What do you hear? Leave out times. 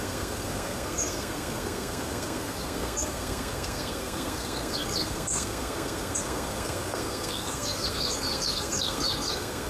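Long-tailed tits calling: thin, very high, short notes scattered throughout.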